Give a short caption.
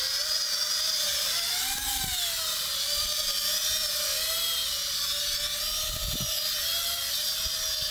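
Quadcopter's four Multistar 1900kv brushless motors with three-blade 5030 propellers spinning up and lifting off.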